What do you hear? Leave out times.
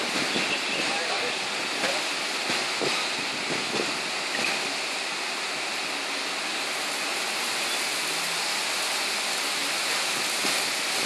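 Heavy rain and strong wind of a microburst storm: a steady, dense downpour.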